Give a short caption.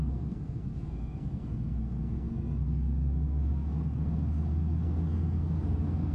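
Low, steady drone of a LiAZ 5292.67 city bus's YaMZ-53624 engine, heard from inside the moving bus.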